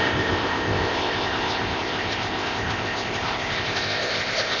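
Steady low mechanical rumble under a steady hiss, without change or distinct events.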